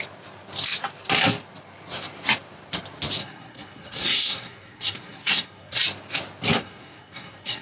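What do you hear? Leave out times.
Double-sided tape and small paper envelopes being handled: irregular clicks, taps and paper crinkles, with a few short rasps as tape is pulled and its backing peeled off.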